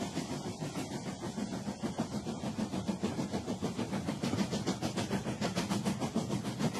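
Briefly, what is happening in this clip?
Steam train running at a steady pace, its chuffing and hiss of steam in a fast, even rhythm that goes on without a break.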